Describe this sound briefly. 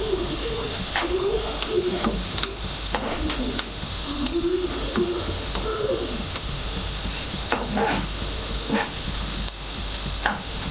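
Chopped onions with green chillies and curry leaves sizzling in hot oil in a frying pan while a spatula stirs them, with scattered clicks and scrapes of the spatula against the pan. The onions are being sautéed until their raw smell cooks off.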